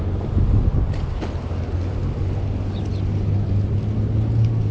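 Wind rushing over a chest-mounted action camera's microphone while riding a bicycle, a steady low rumble with a hum underneath. Two sharp clicks sound about a second in.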